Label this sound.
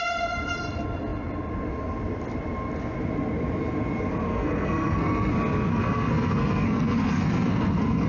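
freight train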